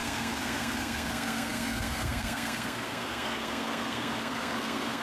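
Steady rushing splash of a pond aerator fountain's spray, its tone shifting slightly a little over two seconds in.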